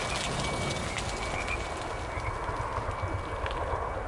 St, Point Reyes Station, CA, USA - frogsong pt. reyes station
recording taken on a walking path by the town, near a pond that houses some wildlife. cars on the shoreline highway can be heard in the distance, along with a high-pitched ringing sound I could not identify.